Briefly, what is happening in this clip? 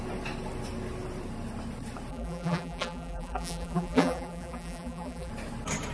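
Knife cutting raw anglerfish fillet into chunks on a plastic cutting board: a few scattered knocks of the blade against the board.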